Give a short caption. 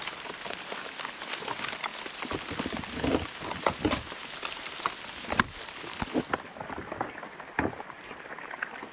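Rain pattering steadily on the lake surface and the plastic kayak, with irregular knocks and clatter of plastic lure boxes being handled in the kayak's cockpit.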